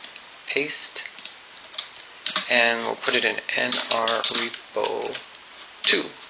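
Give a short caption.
Computer keyboard keystrokes and clicks at a quiet desk.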